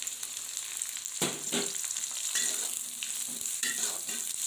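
Sliced shallots with bay leaves, lime leaves, galangal and lemongrass sizzling in hot oil in a wok, a steady high hiss. A metal spatula stirs them, scraping and knocking against the wok several times.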